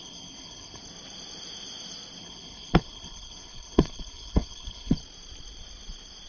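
Handling noise from a phone being moved while filming: four dull thumps between about three and five seconds in, with smaller knocks and a low rumble. A steady high-pitched whine sits under them throughout.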